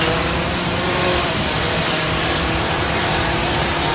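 A car driving, heard from inside the cabin: a steady engine hum and road rumble, with faint tones drifting slowly in pitch.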